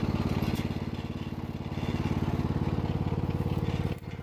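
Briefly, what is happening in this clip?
Lawn tractor's small engine running steadily at idle, with a metal logging chain rattling now and then as it is wrapped around a log.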